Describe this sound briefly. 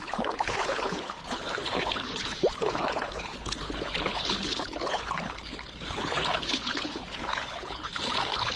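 Paddle strokes from an inflatable packraft on a lake.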